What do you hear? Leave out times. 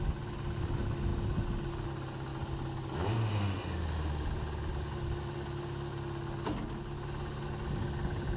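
Suzuki GSX-R 600 inline-four motorcycle engine in an off-road buggy idling steadily.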